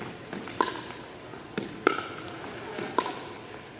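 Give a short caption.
Pickleball rally: hard paddles hitting a hollow plastic ball, about seven sharp pops at uneven intervals, each ringing briefly in a large gym hall.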